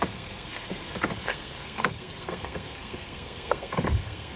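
Scattered plastic clicks and light knocks from handling the battery pack of an ePropulsion electric outboard as it is taken off the motor, with a dull thump about three and a half seconds in.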